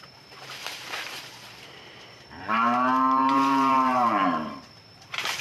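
A cow mooing once, a single long call of about two seconds that starts about two and a half seconds in, rising in pitch at the start and falling away at the end.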